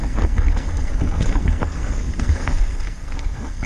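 Wind buffeting a helmet-mounted camera's microphone as a mountain bike descends a rough trail: a steady low rumble with frequent knocks and rattles from the bike over the ground.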